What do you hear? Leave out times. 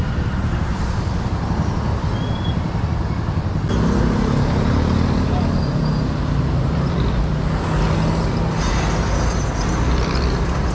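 Busy city road traffic: car and motorcycle engines running past in a steady hum, with a vehicle horn tooting.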